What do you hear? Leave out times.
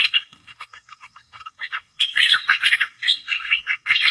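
Stripe-throated bulbuls, a caged decoy and a wild bird at its cage, calling in quick chattering bursts.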